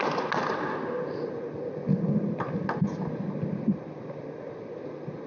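Table tennis ball clicking off the rackets and table in a fast rally, about three hits a second, then a few last hits near the middle with some dull thuds as the point ends at about three and a half seconds in. A faint steady hall hum follows.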